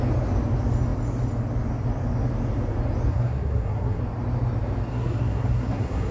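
Steady low background rumble, even and unchanging.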